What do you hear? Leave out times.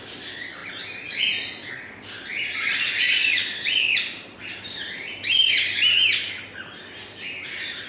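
A flock of caged cockatiels and other small parrots calling all at once: a dense, unbroken chatter of overlapping chirps and short calls.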